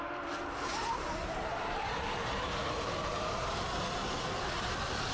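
Electric dirt bike motors (stock Sur Ron X) whining and rising in pitch as the bikes accelerate off the start, over a low rushing noise. Near the end there is a sudden jump in loudness.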